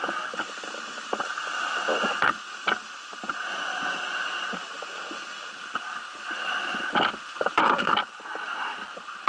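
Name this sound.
diving gear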